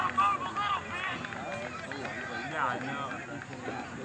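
Indistinct voices of players and spectators calling out during a soccer match, loudest in the first half second, with no clear words.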